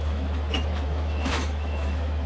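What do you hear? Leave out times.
Kubota SVL65-2 compact track loader's diesel engine running steadily while its grapple bucket works inside a wooden garage, with occasional sharp cracks and knocks.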